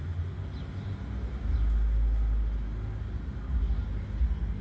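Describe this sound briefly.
Low, gusting rumble of wind buffeting the microphone, swelling and easing irregularly.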